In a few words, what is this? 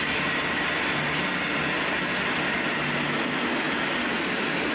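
freight train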